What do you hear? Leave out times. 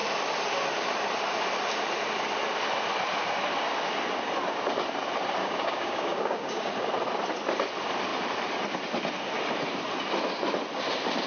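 Odakyu 1000 series electric train running at speed, heard from inside a carriage: steady wheel-on-rail running noise with occasional clicks.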